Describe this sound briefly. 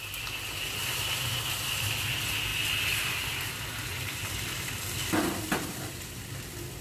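Beaten egg sizzling in a hot wok, the hiss starting the moment the egg is poured in and going on as it spreads into a thin omelette. A few knocks and scrapes of the wok and a metal spatula.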